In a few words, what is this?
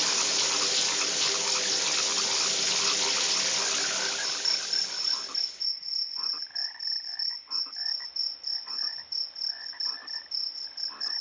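frog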